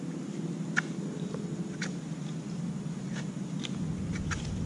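Knife shaving a wooden stick: several short scraping ticks, roughly one a second, over a steady low hum.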